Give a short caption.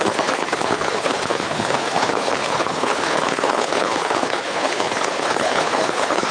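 Steady rain falling: an even hiss of many small drop hits that holds at the same level throughout.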